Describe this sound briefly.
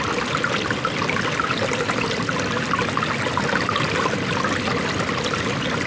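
Shallow stream running over rocks: a steady rush of water, full of small trickles and splashes.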